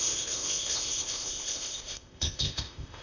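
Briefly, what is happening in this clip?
Wire whisk stirring dry sugar and pectin in a metal mixing bowl.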